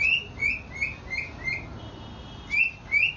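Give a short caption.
Zebra finches calling over and over.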